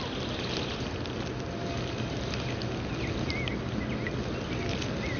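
Lake ambience heard from a kayak: a steady soft wash of water and breeze with a faint low hum, and faint bird chirps scattered through the middle.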